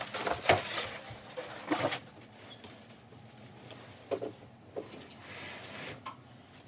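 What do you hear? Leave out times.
A mattress being hauled off a metal bed frame and tipped on its side: irregular rustling of the fabric cover and bedding, with scattered knocks and bumps.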